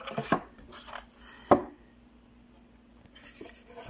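Wooden-framed paintings handled in a stack: frames rubbing and scraping against each other in the first half second, a sharp wooden knock a little under two seconds in, and a softer rustle near the end.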